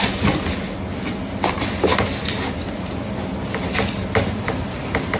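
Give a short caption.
A cat playing and rolling about in a cardboard box with a crumpled paper ball.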